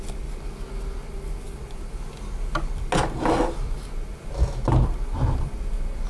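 A cast-iron dumbbell set down on a wooden log round: one heavy knock about five seconds in. A brief rustling scrape comes a little past three seconds.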